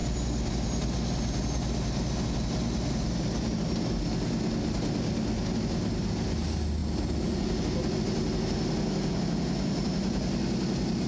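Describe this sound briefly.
Car driving slowly: steady low engine and road rumble.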